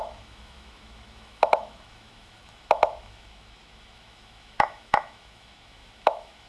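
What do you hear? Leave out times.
Lichess chess-piece move sounds: short, sharp wooden clacks, one per move, about ten in all, several in quick pairs as the two sides reply to each other at blitz speed.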